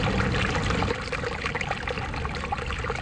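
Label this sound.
stream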